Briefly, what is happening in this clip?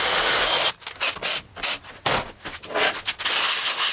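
Steel bolts and a shift-linkage lever handled and fitted by hand: scattered small metallic clicks and clinks.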